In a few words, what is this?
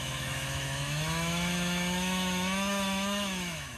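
chainsaw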